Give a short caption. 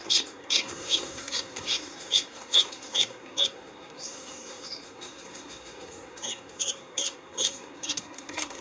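Newly hatched duckling peeping: short, high cheeps in runs of several at a time, with pauses between the runs. A steady hum from the running incubator lies underneath.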